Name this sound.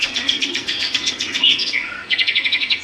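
songbird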